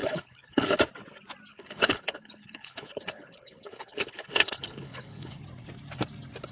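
Steel gears and shafts in the opened crankcase of a Euro 150 motorcycle engine clinking and knocking against each other and the aluminium case as they are handled, in irregular short clanks. A low steady hum comes in about halfway through.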